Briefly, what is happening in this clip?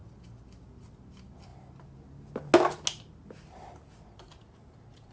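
Screwdriver and hands working at a plastic motorcycle exhaust servo unit and its cover: small scattered clicks and ticks of screws and plastic parts being handled.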